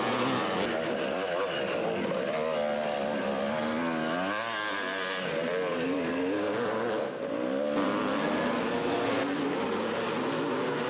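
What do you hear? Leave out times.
Vintage two-stroke motocross bikes racing, their engines revving up and down hard, with several bikes often heard at once.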